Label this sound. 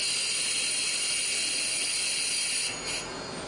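CNC lathe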